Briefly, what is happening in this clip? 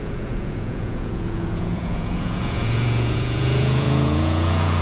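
Single-turbo 5.4-litre V8 of a 2003 Ford F-150 accelerating hard at full throttle, heard from inside the cab.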